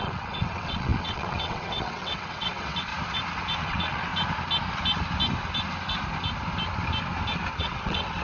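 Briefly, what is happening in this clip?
Diesel engine of farm machinery running steadily.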